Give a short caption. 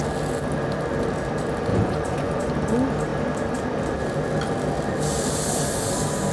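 Pork sizzling steadily on a tabletop barbecue grill, with soft chewing of a lettuce wrap.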